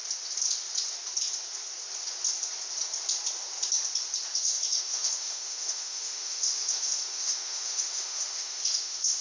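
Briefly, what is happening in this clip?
A small pet eating from a bowl close to the microphone: quick, irregular wet clicks and crackles of chewing and lapping, with a sharper click now and then.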